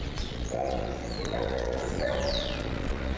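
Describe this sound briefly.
A series of short, repeated animal calls, with birds giving quick falling chirps now and then.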